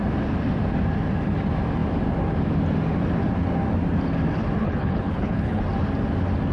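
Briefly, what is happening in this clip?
Steady low drone of the patrol vessel Erimo's engines and shipboard machinery underway, with a faint steady whine above it and a haze of wind and water noise.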